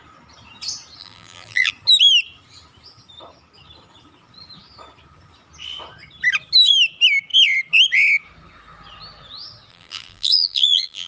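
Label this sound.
magpie-robin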